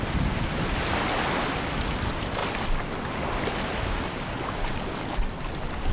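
Wind buffeting the microphone over small waves washing up onto a sand and pebble shore, with a swell of wash about a second in.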